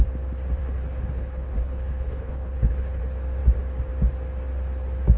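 Steady low electrical hum in the recording, with a faint steady tone above it and a few soft low thumps, the loudest just after the start and near the end.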